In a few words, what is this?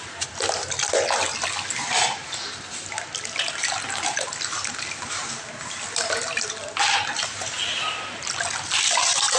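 water sloshing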